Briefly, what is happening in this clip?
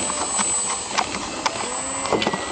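Electric motor and propeller of a radio-controlled E-flite Timber model plane humming in flight.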